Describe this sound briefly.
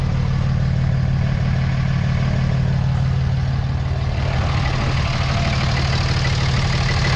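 A 2006 Dodge Ram 3500's Cummins turbodiesel idling.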